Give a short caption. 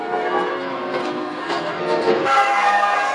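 Church tower bells rung in changes: several bells struck one after another in a continuous tumbling sequence, their tones overlapping.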